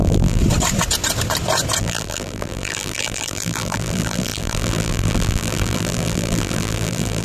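Broom bristles sweeping cut hedge clippings across tarmac in quick scratchy strokes, about four a second, stopping about four and a half seconds in. A loud low rumble comes before the sweeping.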